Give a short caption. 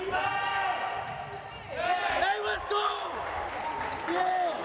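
Basketball game in a gym hall: a ball dribbled on the hardwood court, with indistinct shouts and calls from players and spectators throughout.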